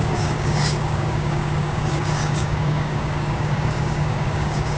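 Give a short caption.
Fountain pen nib scratching across paper in short writing strokes, several faint scratches spread through, over a steady low hum.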